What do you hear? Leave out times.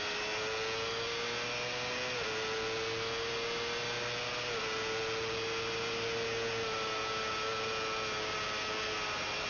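Honda CBR600RR's inline-four engine at high revs, with a steady rush of wind noise.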